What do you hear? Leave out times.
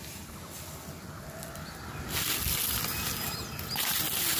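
Dry palm bark and leaves rustling and crackling as they are stirred.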